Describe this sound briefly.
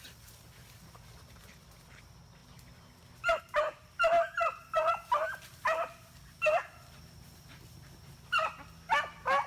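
Beagle hounds baying on a rabbit's trail.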